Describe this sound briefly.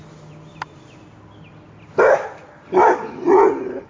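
Dog barking close by.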